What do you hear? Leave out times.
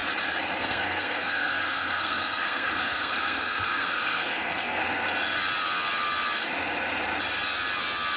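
Handheld electric marble cutter with its blade cutting wet through a marble slab: a continuous high motor whine over steady stone-grinding noise.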